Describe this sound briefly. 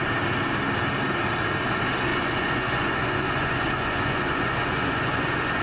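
Helicopter engine and rotor heard from inside the cabin during takeoff: a loud, steady low drone with a higher whine over it.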